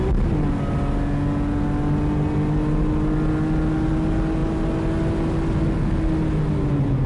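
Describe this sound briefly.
BMW E46 M3's S54 3.2-litre inline-six engine driven hard, heard from inside the cabin.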